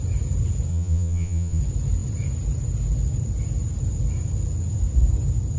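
Insects trilling steadily at a high pitch over a low rumble, with faint short chirps about once a second.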